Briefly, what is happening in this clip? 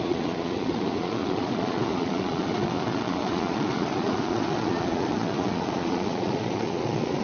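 Shallow river water rushing steadily over boulders and through small rapids.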